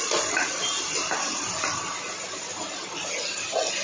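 Chopped onions sizzling in oil in a frying pan, with a few light clicks and scrapes in the first two seconds as a steel bowl and a wooden spatula work against the pan.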